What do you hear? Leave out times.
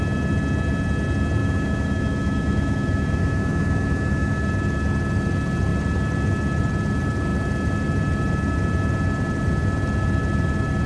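Helicopter in flight, heard from inside the cabin: a loud, steady drone of engine and rotor noise with two steady high whining tones over it.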